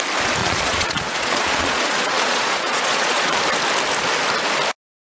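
Shallow river water rushing over a rocky bed and around a small sluice box: a steady, even rush that stops abruptly near the end.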